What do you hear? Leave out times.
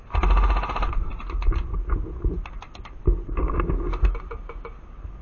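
Airsoft rifle firing on full auto: two bursts of rapid, even clicks.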